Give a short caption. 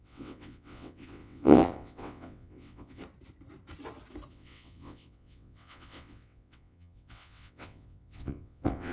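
Hand-tightening a plastic mounting nut onto the back of a small voltmeter set in a plastic dash gauge bezel: plastic rubbing, scraping and clicking.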